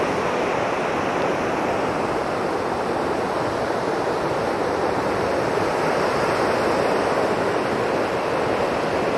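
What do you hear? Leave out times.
Sea surf washing steadily onto a sandy beach, with wind on the microphone. The sound grows louder.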